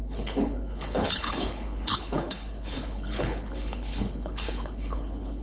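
Metal spoon and fork clinking and scraping against a white ceramic bowl of noodle soup, in a string of short clicks with the sharpest ones about one and two seconds in.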